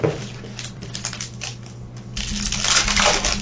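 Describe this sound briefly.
Trading card packs being torn open and their wrappers crinkled, with scattered clicks and rustles of cards being handled.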